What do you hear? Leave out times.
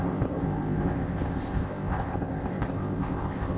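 Fishing boat under way: its outboard motor runs at a steady cruising speed, with wind and water rushing past the hull.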